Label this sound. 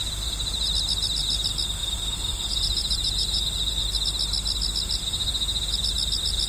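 cricket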